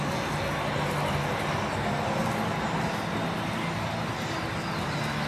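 Steady low mechanical hum under an even wash of outdoor background noise.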